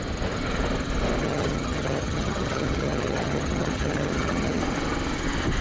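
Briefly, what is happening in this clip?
A large military helicopter hovering low overhead, its rotors and turbine engines making a dense, steady noise, with the rotor downwash buffeting the microphone.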